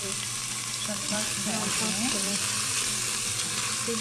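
Diced onion sizzling steadily in hot olive oil in a stainless steel pot, stirred with a metal spoon, with a light clink of the spoon about a second in.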